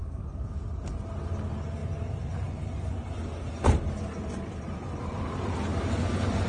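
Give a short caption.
1996 Ford Econoline 150 Club Wagon's engine idling steadily in park.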